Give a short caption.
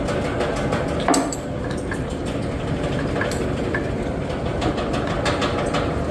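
A steady machine hum.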